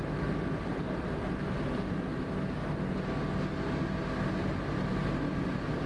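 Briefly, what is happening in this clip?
Ship's engine-room machinery running: a loud, steady drone with several constant hum tones running through it.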